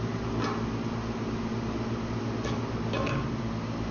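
A few light metallic clinks and clicks of hand tools being handled, about four in all, some with a brief ring, over a steady fan hum.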